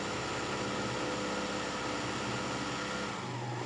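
Sewing machine running steadily at speed while satin-stitching a zigzag band of embroidery. It eases off slightly near the end and then stops abruptly.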